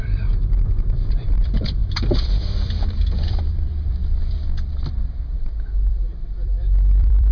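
Audi S4 engine and car noise heard from inside the cabin as the car rolls slowly: a steady low rumble with a few short clicks, getting louder near the end.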